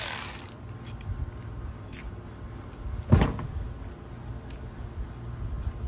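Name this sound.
cordless ratchet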